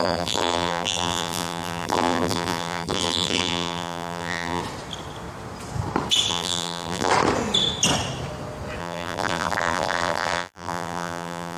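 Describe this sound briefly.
A tennis rally on a hard court.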